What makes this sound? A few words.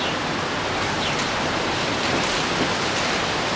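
wind in trees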